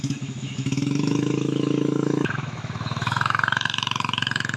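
Motorcycle engines running with a pulsing rumble, growing louder under throttle about a second in, then breaking off abruptly halfway through and going on at a steadier level.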